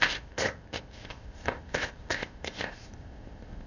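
A deck of tarot cards being shuffled by hand: a run of about eight quick, sharp card slaps that stops about three seconds in.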